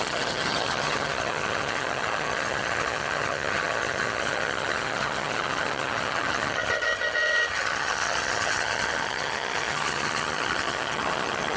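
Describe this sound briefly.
Military 6x6 trucks running steadily as they drive past in a line.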